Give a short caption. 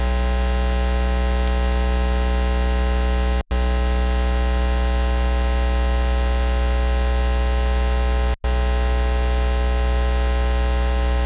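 Loud, steady electrical mains hum with a buzz of many evenly spaced overtones filling the audio feed.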